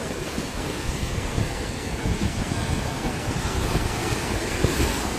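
Sea surf washing onto the shore, with wind buffeting the microphone in uneven gusts.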